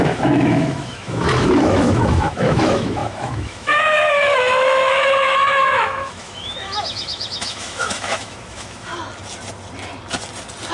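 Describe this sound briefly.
A staged cat fight.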